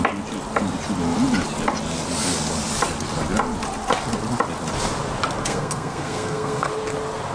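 Large pan of meat broth simmering and bubbling over a wood fire, with scattered sharp clicks and knocks of utensils about once a second.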